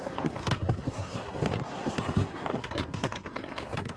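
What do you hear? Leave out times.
Ice hockey skates scraping and carving on the ice, with many sharp clacks of sticks, pads and puck, as play crowds the goal crease close to the goalie's mic.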